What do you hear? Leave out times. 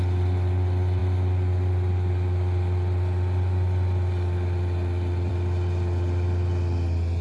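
Laverda Fiatagri 3650 combine harvester running under load with its straw-making drum, a loud steady mechanical drone with a deep hum.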